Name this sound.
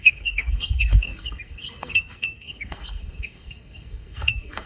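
bird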